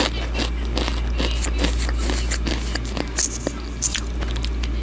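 Close-up crunching of Takis rolled tortilla chips being chewed right against a wired earphone's inline microphone: irregular sharp crunches and crackles, a few of them louder, over a steady low electrical hum.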